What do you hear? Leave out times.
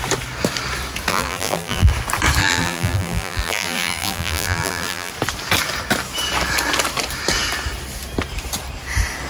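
Footsteps of people walking, irregular steps and scuffs.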